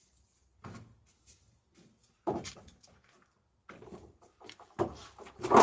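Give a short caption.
A long wooden plank being handled and set down on a stack of boards on sawhorses: a string of irregular wooden knocks and short scrapes.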